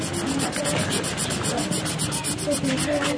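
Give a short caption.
Felt-tip pen scribbling back and forth on notebook paper as a patch is coloured in.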